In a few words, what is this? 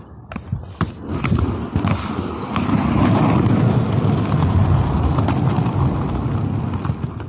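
skate wheels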